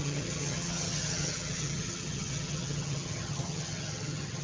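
A low motor rumble, like a motor vehicle passing by, that swells about a second in and eases off toward the end.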